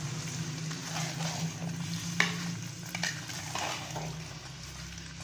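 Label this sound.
stirring food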